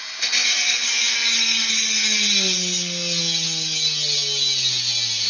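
Small corded rotary tool cutting off a protruding metal pin on a model railway point motor: a loud grinding hiss begins about half a second in, over a motor whine that falls steadily in pitch.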